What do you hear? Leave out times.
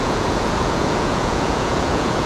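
Steady rush of river water pouring over a weir, an even noise that does not let up.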